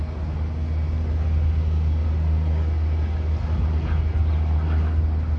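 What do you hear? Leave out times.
Aircraft engines giving a loud, steady, deep rumble, with a faint hum tone above it.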